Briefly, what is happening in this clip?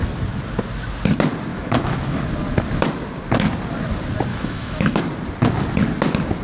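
Fireworks display.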